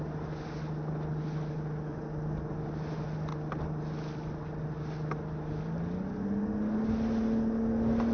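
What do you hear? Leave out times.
Bass boat's outboard motor running under way.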